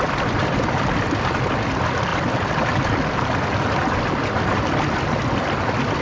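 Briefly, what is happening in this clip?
The Merced River running steadily at Happy Isles: an even, unbroken rush of flowing water.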